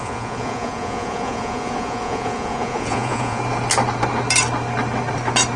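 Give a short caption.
Drill press running with a steady low hum while a twist drill bores a hang hole through a thin steel square.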